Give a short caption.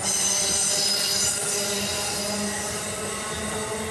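Amtrak Northeast Regional passenger coaches rolling past, their wheels squealing with several steady high-pitched tones over the rumble.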